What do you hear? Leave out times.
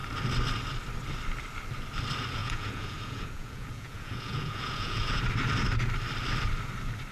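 Mountain bike riding over a dirt trail, recorded on a bike- or rider-mounted camera: wind buffeting the microphone over a steady low rumble and rattle from the bike on the ground.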